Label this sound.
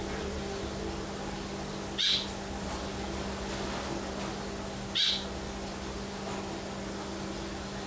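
animal call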